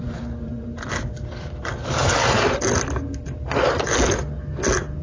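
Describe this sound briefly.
Model 4-4-2 Atlantic steam locomotive being pushed by hand along metal track, its wheels and mechanism scraping and rattling in short irregular bursts. It is picking up power poorly: its driving wheels sit off the rails, so only the flanges touch the track.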